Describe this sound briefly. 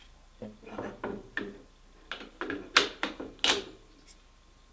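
AR-15-type rifle's upper and lower receivers being fitted back together by hand: a run of soft metal knocks and scrapes.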